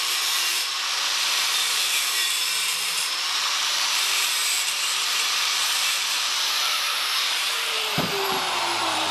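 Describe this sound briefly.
Angle grinder with a cut-off disc cutting back the opening in a thin steel chiller panel, a steady high whine under the cutting noise.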